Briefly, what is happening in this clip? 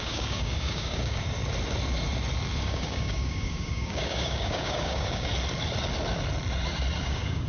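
Radio-controlled rock crawler on an Axial SCX10 chassis driving over loose broken stone: scattered clicks and knocks of stones under its tyres over a steady low rumble.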